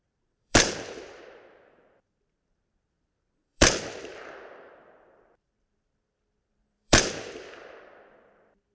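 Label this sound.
rifle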